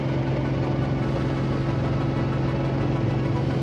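Single-engine piston Beechcraft Bonanza's engine and propeller droning steadily in flight, heard inside the cockpit as an even, unchanging hum.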